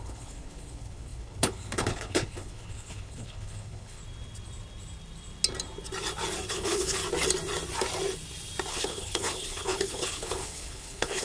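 Thick masala gravy sizzling in a metal pot while a metal ladle stirs it and scrapes the bottom. There are a couple of sharp knocks about one and a half seconds in, and the stirring and scraping grow busy from about five and a half seconds in. The masala is being fried down until the oil separates.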